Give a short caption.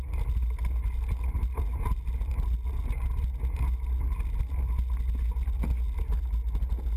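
Steady low rumble of wind buffeting and road vibration on a bicycle-mounted camera's microphone as the bike climbs a gravel road, with scattered small clicks over it.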